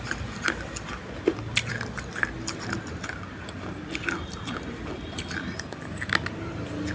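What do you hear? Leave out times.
Close-up biting and chewing on pieces of fired red clay pot: irregular sharp crunches and clicks. The baked clay is very hard.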